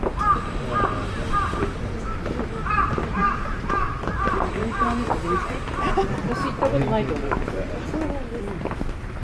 hase-dera, path, kamakura, japan - full moon rises above kamakura sea